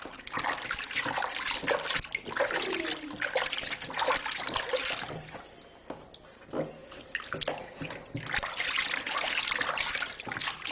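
Bath water splashing and trickling in a plastic baby bathtub as a baby is washed by hand, in two stretches with a quieter pause about halfway through.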